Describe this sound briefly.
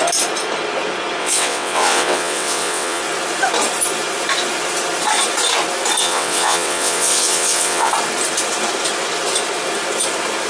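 Dishes and cutlery clinking and knocking as they are handled at a kitchen sink and dishwasher, in scattered separate knocks.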